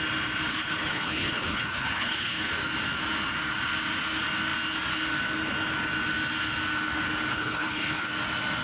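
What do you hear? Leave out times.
Twin jet engines of a Boeing 767-300ER airliner running in a steady roar with a high whine, as the aircraft rolls along close by after landing. The whine's tones shift as it goes past.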